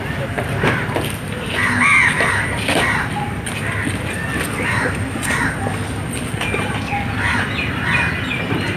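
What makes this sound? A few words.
crow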